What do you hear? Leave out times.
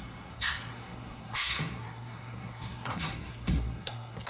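Irregular knocks and clunks, a dozen or more.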